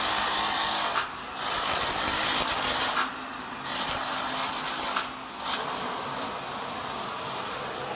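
A power tool working on a bathroom wall during renovation, running in three bursts of about a second and a half with short pauses between, then going on lower and steadier from about five and a half seconds in.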